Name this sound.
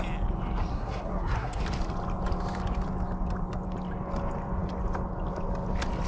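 trolling motor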